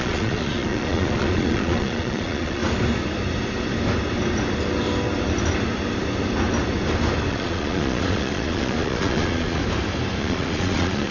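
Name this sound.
train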